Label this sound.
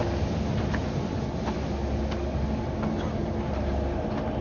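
drone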